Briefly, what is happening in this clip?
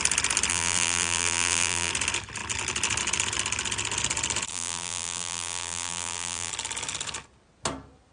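Homemade solenoid engine running: the coil's plunger and contact switch clicking so fast they make a dense mechanical rattle as the flywheel spins.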